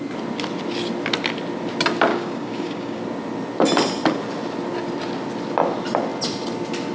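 A kitchen knife and pieces of dried mullet roe knocking and clinking on a plastic cutting board: scattered sharp taps, with two quick clusters past the middle. A steady hum runs underneath.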